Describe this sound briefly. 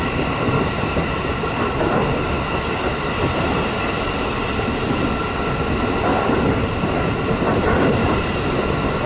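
Inside a JR East Shin'etsu Line electric train running at speed: the steady rumble of the car on the rails, with a few thin, steady, high tones running through it.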